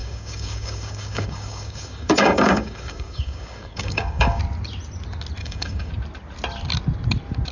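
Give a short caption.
Kitchen utensils and dishes being handled during food preparation.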